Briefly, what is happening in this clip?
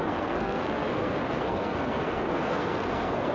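Motorcycle riding steadily, its engine noise blended with wind rushing over the microphone into an even, unbroken noise.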